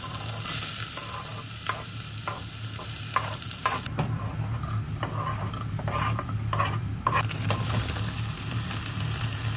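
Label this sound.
frying pan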